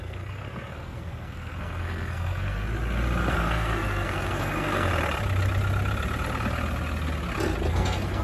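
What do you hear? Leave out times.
Land Rover Discovery engine pulling at low speed off-road, its revs rising and falling as the driver works the vehicle through the course.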